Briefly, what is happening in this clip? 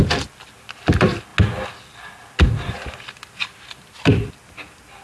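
Hands stretching and squishing glossy butter slime, giving a string of irregular clicks and thunks.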